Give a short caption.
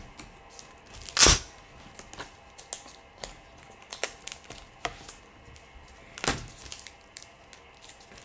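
Packing tape being peeled and ripped off a wrapped package.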